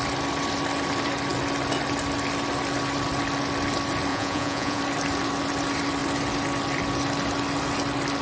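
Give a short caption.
Keema chana dal simmering in an open pan, a steady bubbling hiss over a constant low hum.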